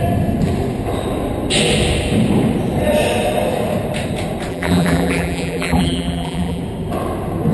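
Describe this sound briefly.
Handball court sounds: faint knocks of the small rubber ball.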